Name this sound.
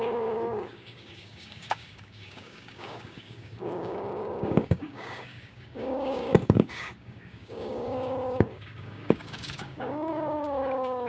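kitten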